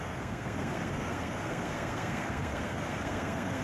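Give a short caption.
Liên Khương waterfall in spate: a steady rush of heavy, muddy water pouring over a broad rock ledge.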